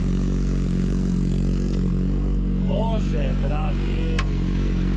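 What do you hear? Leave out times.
BMW S 1000 RR inline-four engine idling steadily through an Akrapovič exhaust, with no revving.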